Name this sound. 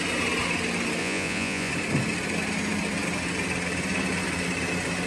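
belt sander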